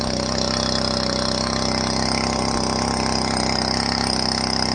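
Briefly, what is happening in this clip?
Small engine of a floating water pump running steadily, with the hiss and splash of the water jet from its outlet hose landing on the pond.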